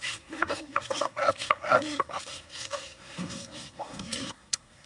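A blade chopping food on a wooden board: a quick, irregular run of strokes for about three seconds, then fewer and slower strokes.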